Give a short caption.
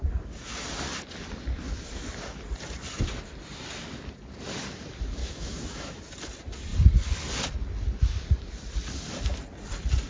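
Snow shovel driven into firm, packed roof snow in irregular strokes, with swishing and scraping as the cut blocks slide down the roof.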